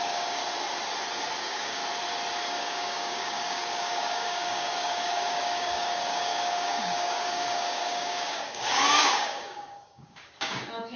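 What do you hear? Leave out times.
Handheld hair dryer running steadily on its low setting: an even hiss with a thin steady whine.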